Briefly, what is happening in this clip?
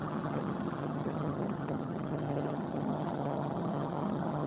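Heavy, storm-driven surf breaking and washing up a sand beach as a typhoon approaches: a steady, dense rush of waves that swells a little now and then, with wind buffeting the microphone.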